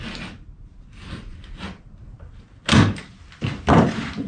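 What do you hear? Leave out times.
Razor knife cutting a stiff plastic sheet with knobs on its underside along a straight edge: a series of short scraping strokes.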